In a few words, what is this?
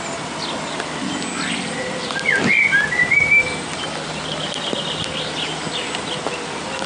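bird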